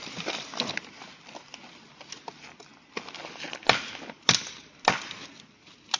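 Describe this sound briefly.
A heavy fixed-blade knife chopping into a thin standing tree trunk.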